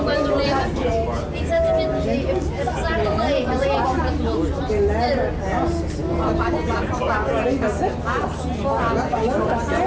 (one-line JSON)
{"title": "Pinhão, Estacao, Portugal - Estacao ferroviaria do Pinaho", "date": "2010-07-20 11:30:00", "description": "Estacao ferroviaria do Pinhao, Portugal. Mapa Sonoro do rio Douro. Pinhao railway station. Douro, Portugal. Douro River Sound Map", "latitude": "41.19", "longitude": "-7.54", "altitude": "87", "timezone": "Europe/Lisbon"}